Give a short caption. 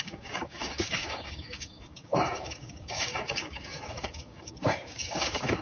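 Intermittent metallic clicks, taps and clinks of hand tools and parts being handled at the timing end of a 1.3 Multijet diesel engine.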